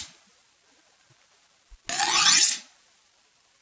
Sharpen Knife
The sound of slowly sharpening a large kitchen knife
blade, Knife, metal, scrape, sharp, sharpen, sharpening, slice